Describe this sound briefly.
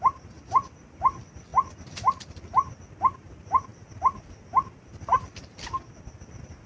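White-breasted waterhen calls.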